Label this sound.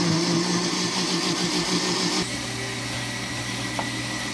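blender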